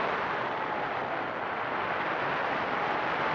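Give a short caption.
Wind rushing over an RC airplane's onboard camera microphone as the plane descends, with the motor's whine dropped out except for faint brief snatches.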